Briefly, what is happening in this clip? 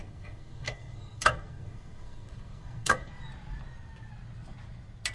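Irregular metallic clinks and knocks of hand tools and brake parts being handled while a disc brake caliper is fitted during a brake pad replacement, over a steady low hum.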